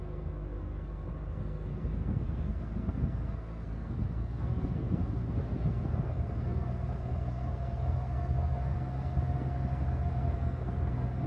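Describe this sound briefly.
Suzuki Grand Vitara SUV driving on a gravel road: the engine runs at a steady pace and the tyres rumble on the gravel, picked up by a camera on the roof.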